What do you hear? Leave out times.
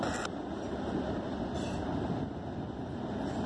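Freight cars of a Norfolk Southern train rolling across a stone arch bridge: a steady noise of wheels on rail.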